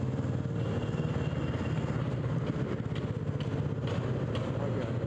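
Royal Enfield motorcycle engine running steadily at low road speed, heard from the rider's seat, with a few light ticks about half a second apart near the middle.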